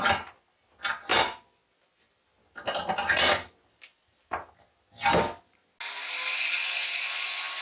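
A rusty steel shovel blade knocking and scraping against the vise and bench as it is set in place, several separate clunks, the loudest about a second and a half and three seconds in. About five and a half seconds in, an angle grinder starts running steadily without yet cutting.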